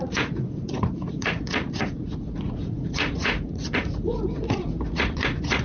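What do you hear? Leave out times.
Chef's knife cutting garlic cloves in half on a bamboo cutting board.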